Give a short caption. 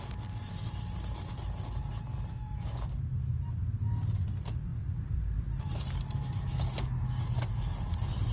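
WPL C24 RC crawler truck climbing loose rock: the faint steady whine of its small electric motor and gearbox, over scattered clicks and scrapes of tyres and stones shifting.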